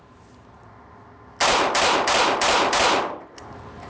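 Smith & Wesson J-frame .38 Special snub-nose revolver, double-action only, fired five times in quick succession, about three shots a second, a little over a second in. Each shot rings off in the echo of the indoor range.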